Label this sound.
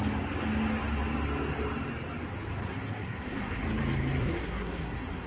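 vehicle engine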